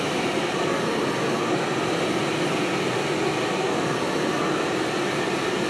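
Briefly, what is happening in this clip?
Handheld hair dryer running steadily at one speed, blowing on short hair during a blow-dry.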